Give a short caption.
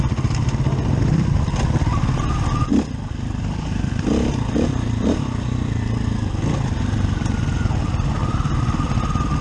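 Enduro dirt bike's engine running steadily under way on a rough dirt trail, heard from the bike itself.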